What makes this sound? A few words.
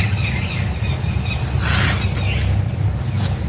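birds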